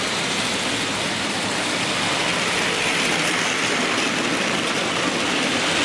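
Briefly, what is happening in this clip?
Several model trains running on a layout.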